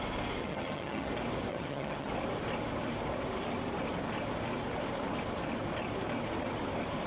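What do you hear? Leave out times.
Small electric motor of a miniature DIY oil-expeller machine running steadily with a dense, fast rattle.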